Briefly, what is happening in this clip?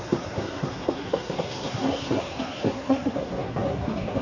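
TGV high-speed electric train passing close by.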